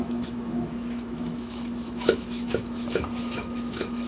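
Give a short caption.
Knife and fork cutting through a toasted quesadilla on a ceramic plate: scattered sharp clicks and scrapes of metal on the plate.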